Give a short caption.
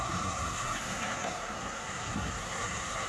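Daewoo Solar 130 wheeled excavator's diesel engine running under load while the machine digs and lifts a bucket of wet sand.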